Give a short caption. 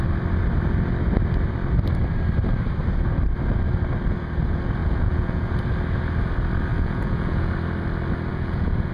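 Motor scooter engine running steadily while riding along a road, with wind buffeting the microphone.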